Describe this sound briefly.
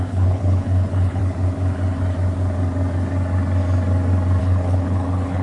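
Cessna 172N Skyhawk's four-cylinder Lycoming piston engine and propeller flying over as a low, steady drone that pulses and wavers.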